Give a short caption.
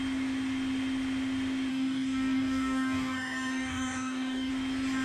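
Table-mounted router spinning up.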